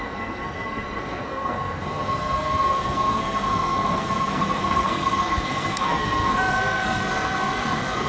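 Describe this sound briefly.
An NS Sprinter Lighttrain electric multiple unit passing, its wheels rumbling on the rails and its traction equipment giving a steady electric whine.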